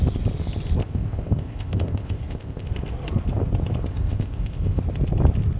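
Bicycle ride: wind rumbles on the microphone, with light, irregular clicking from the bike starting about a second in.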